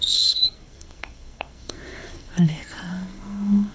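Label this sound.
whispering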